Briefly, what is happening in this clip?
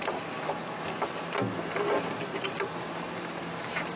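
Scattered plastic clicks and taps as the parts of a plastic chest-mount harness and its phone clamp are handled and fitted together.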